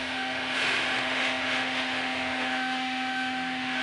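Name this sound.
tea harvester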